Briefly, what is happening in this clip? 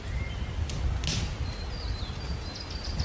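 Small songbirds singing and calling in a spruce forest, short chirping notes repeating throughout over a low steady rumble. A single sharp click sounds a little before the midpoint.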